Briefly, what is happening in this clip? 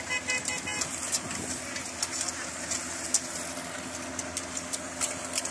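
A large pack of road-racing cyclists passing close by: a steady rush of tyres and wind with scattered clicks from the bikes.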